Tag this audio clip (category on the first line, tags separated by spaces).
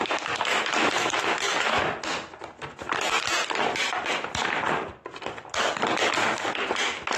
Sound effects > Objects / House appliances
plastic-detonations plastic-out Plastic-recycling